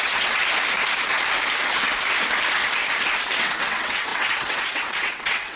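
Audience applauding after a talk, a dense steady clapping that eases off a little near the end.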